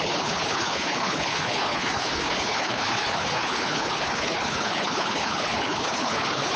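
Fast shallow stream rushing over rocks in a small cascade, a steady, unbroken rush of water.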